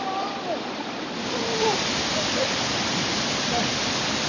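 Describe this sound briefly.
Steady rush of a waterfall and its rocky stream, running water close to the microphone.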